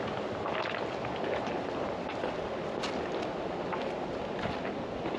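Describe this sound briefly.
Footsteps on a rocky, stony trail with wind noise on the microphone.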